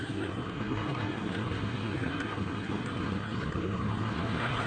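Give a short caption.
International WorkStar 7300 truck's diesel engine idling steadily, heard close up at the open engine bay.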